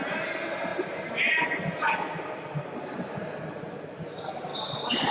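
Hall ambience of a longsword fencing bout: indistinct voices echo in a large sports hall, with a few short clashes and rings of the swords about one and a half seconds in and again near the end.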